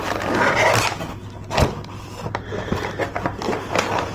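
Hands handling packaging: plastic soft-bait bags crinkling and a cardboard box flap rustling for about the first second, then scattered sharp clicks and knocks as the items are moved about.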